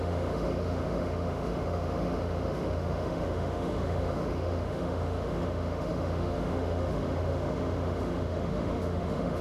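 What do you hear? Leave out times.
Mud Buddy surface-drive mud motor running steadily under load, pushing the boat at speed. A loud, even engine drone with a slow regular beating, over the rushing hiss of the prop's spray.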